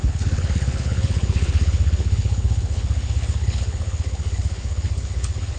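Engine running with a rapidly pulsing low rumble, growing louder toward the middle and then easing off.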